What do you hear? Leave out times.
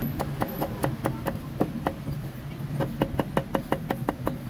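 Heavy meat cleaver chopping roasted crispy pork belly on a thick wooden chopping block.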